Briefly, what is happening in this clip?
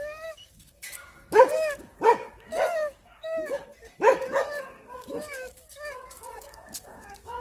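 A dog barking and yelping over and over, short high calls that mostly drop in pitch, coming in quick runs.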